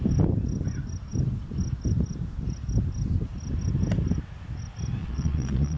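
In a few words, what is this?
insect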